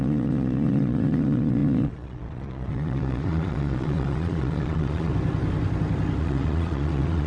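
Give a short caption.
International 9400 truck's diesel engine pulling on the road, heard from inside the cab.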